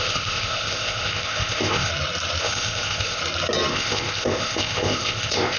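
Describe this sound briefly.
Wet ground coconut, coriander, garlic and ginger masala paste frying in oil in a metal pot, a steady sizzle, with the ladle scraping and knocking against the pot now and then as it is stirred. The paste is being cooked down in the oil before the oil separates at the edges.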